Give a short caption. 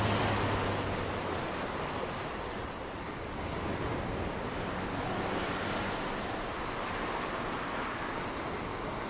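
Steady, fairly loud rushing noise.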